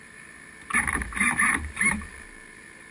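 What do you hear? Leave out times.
Small waves slapping against the wooden hull of a radio-controlled racing yacht under sail.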